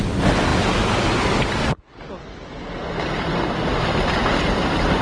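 Rushing water of a fast, rocky stream, a loud steady roar. It cuts out suddenly about one and a half seconds in, then swells back to full level over the next couple of seconds.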